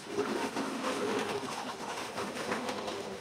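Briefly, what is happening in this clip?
Parkerizing solution being poured from a stainless steel bowl through a funnel into a plastic jug: a faint trickling and splashing.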